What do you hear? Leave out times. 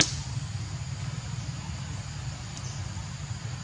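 Forest ambience.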